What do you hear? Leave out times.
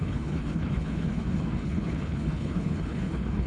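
Steady cabin noise inside a Boeing 747-400 on approach, heard from a window seat by the wing: a constant low rumble of airflow and its Rolls-Royce RB211 turbofans.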